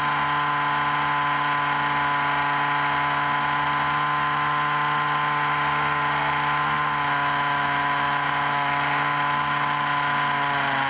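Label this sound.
model aircraft engine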